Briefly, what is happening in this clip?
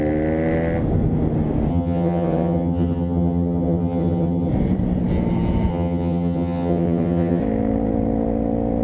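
Dirt bike engine revving hard under acceleration, its pitch climbing and dropping again and again as it works through the gears.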